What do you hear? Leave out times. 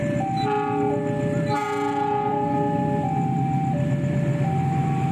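Railway level-crossing alarm ringing a steady alternating two-tone chime.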